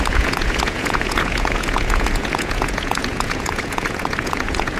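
Crowd applauding, with single sharp hand claps standing out above the spread of clapping, easing off slightly toward the end.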